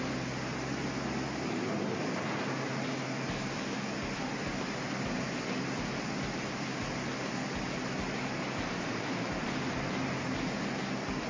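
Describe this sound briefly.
Steady, loud industrial roar of heavy steelworks machinery, with a low hum held underneath.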